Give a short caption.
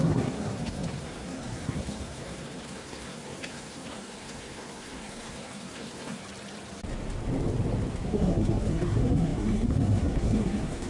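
Heavy rain falling steadily with rolls of thunder.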